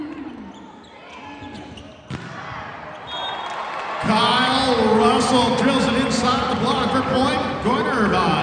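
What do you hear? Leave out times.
Volleyball arena crowd sound during a rally: a steady murmur of spectator voices with sharp thuds of the ball.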